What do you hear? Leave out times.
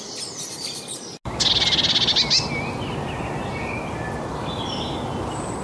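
Small songbirds chirping and twittering over steady outdoor background noise.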